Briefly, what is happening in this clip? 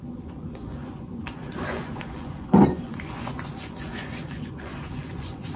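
Hand hygiene with a small bottle of hand sanitizer.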